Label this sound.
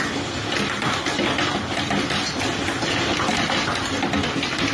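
hail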